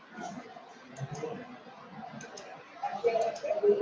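A computer mouse clicking several times, some clicks in quick pairs, as the image viewer is advanced; a faint voice is heard under it near the end.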